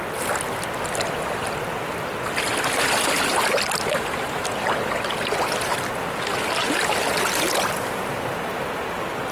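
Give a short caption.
River floodwater flowing steadily, with several louder bursts of rushing water.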